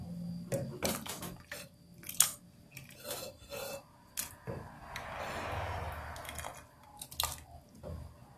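Silicone spatula stirring thick bean stew in an aluminium pressure cooker: scattered light knocks and scrapes against the pot, with a softer wet stirring sound in the middle.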